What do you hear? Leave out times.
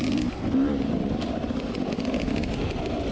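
Off-road dirt bike engine running and revving up and down continuously while being ridden, its pitch rising and falling with the throttle.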